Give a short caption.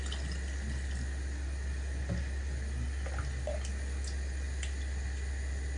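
Pot of thick pumpkin soup simmering, with scattered soft plops and a few light taps and scrapes of a spatula stirring it, over a steady low hum.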